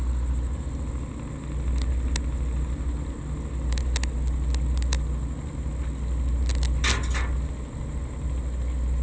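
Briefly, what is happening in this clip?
Outdoor night ambience, heavily amplified.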